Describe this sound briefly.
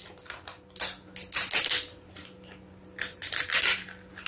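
Cooked crab shell cracking and crunching as a claw is broken open with a crab cracker and by hand.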